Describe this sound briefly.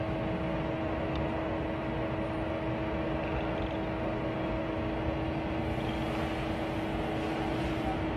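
Steady machine hum of a hydraulic hot stamping machine running idle.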